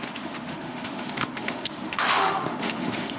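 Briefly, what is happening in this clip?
Footsteps on railway ballast gravel with many small clicks and rattles of handheld camera and carried gear, as a person walks quickly beside freight cars.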